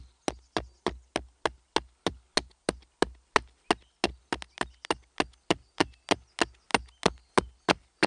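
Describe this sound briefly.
A knife chopping into the edge of a wooden board to trim its shape, each stroke a sharp wooden knock.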